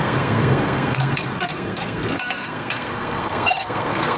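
Metal spoon clinking against a stainless steel cup while sliced bananas and egg are stirred together: a run of quick, ringing clinks, then one louder clink near the end.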